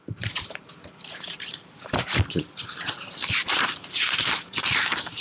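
Irregular crackling and crinkling noises close to the microphone, coming in uneven spurts that grow louder from about two seconds in.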